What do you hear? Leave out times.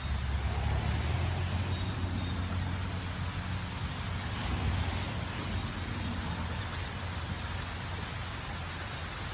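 Steady hiss of light rain with a low rumble underneath.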